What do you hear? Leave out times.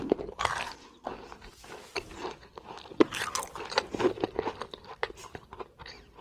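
Biting into a crunchy mint-green snack.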